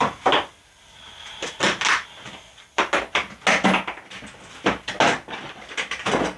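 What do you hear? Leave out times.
Plastic tool case being opened and its contents handled: a string of sharp clicks and knocks from the case's catches and lid.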